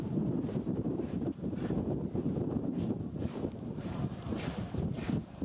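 Wind buffeting the camera microphone: a loud, gusting low rumble that rises and falls unevenly.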